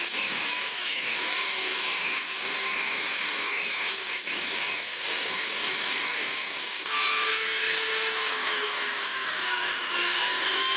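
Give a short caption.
Handheld rotary tool spinning a sanding drum against welded ball bearings and a steel gear: a steady high motor whine over a grinding hiss, the pitch sagging and recovering as the tool is pressed into the work.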